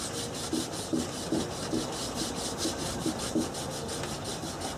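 A cloth rag rubbed quickly back and forth over a yew picture frame, a rhythmic swishing of several strokes a second, working sanding sealer into the wood; a few soft knocks come now and then.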